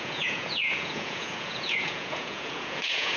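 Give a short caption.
Outdoor bird calls: a few short whistles that fall in pitch.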